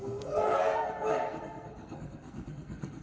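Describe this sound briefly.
Steam locomotive 3001 pulling away with its carriages.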